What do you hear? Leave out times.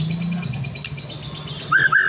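White-rumped shama (murai batu) singing non-stop: a varied run of short whistled notes that sweep up and down.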